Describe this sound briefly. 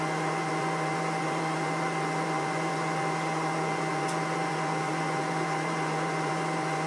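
Skid steer engine running at a constant speed: an even drone with a few fixed tones that never rises or falls.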